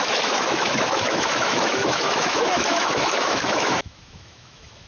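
River water splashing and rushing close to a paddled kayak, a steady noisy wash that stops abruptly about four seconds in.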